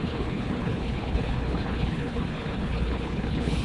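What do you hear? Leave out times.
Propane-powered forklift engine running steadily, with a faint steady whine over the engine noise.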